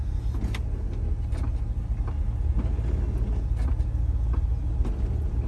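Chevrolet 350 small-block V8 idling steadily, heard from inside the cab, with light clicks about once a second as the windshield wipers run.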